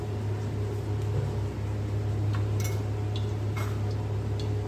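A steady low hum with a few small ticks and two louder sharp clicks, about three and four seconds in.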